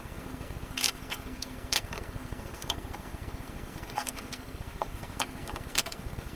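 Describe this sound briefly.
Irregular light clicks and taps of thin laser-cut wooden model-kit parts being handled and fitted on a cutting mat.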